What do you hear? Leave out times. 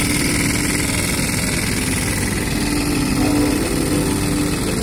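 Small model stationary steam engines running on compressed air, a steady rapid chuffing and clatter of their valves and cranks.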